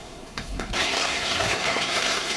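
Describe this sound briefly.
A fine metal grater scraping lemon zest over a pan of roast potatoes.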